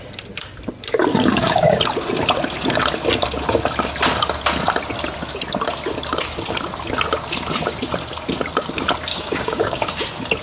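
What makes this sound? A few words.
coolant draining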